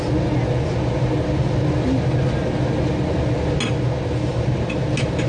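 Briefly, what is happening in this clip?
Steady machine hum from running kitchen appliances.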